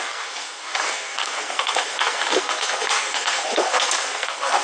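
Handling and movement noise on an Axon Body 2 police body camera's microphone: irregular light clicks and taps as the wearer moves and brushes past things, over a steady hiss. The tapping starts about one and a half seconds in.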